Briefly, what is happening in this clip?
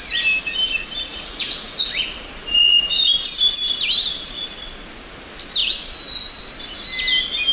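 Hermit thrush singing.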